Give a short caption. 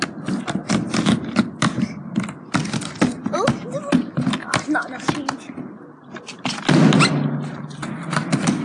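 Skateboard wheels rolling on a wet mini ramp, swelling and fading as the board goes back and forth, with frequent clacks and knocks from the board and trucks.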